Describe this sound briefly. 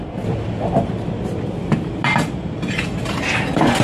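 Irregular knocks, clatter and scuffing of someone walking in rubber boots while carrying a long-handled digging tool and a sheet of cardboard.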